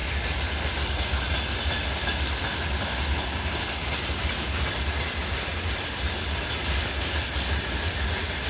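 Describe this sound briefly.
Freight train wagons rolling past on steel rails, a steady, continuous rolling noise of wheels on track.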